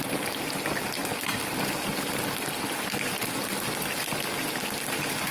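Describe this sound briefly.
Chicken thighs and drumsticks sizzling in hot fat in a frying pan while flambéed brandy burns over them, with frequent sharp pops and spits.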